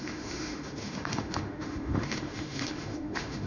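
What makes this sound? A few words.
paper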